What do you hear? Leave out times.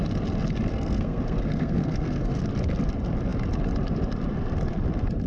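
Wind buffeting an action camera's microphone while a bicycle rolls along an asphalt path: a loud, steady rumble and hiss with small crackles.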